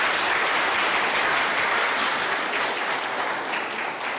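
Church congregation applauding, a dense round of clapping that dies away over the last second or two, leaving scattered single claps.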